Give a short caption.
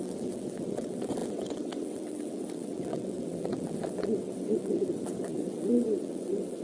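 Great horned owl hooting: low, soft hoots over a steady background hum.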